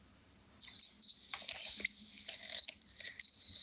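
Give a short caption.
Macaques giving shrill, high-pitched squeals in two bouts.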